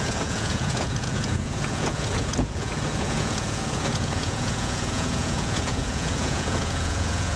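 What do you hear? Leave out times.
Engine of an off-road vehicle running steadily as it drives along a dirt trail, heard from aboard, its low drone easing off for a while in the latter half.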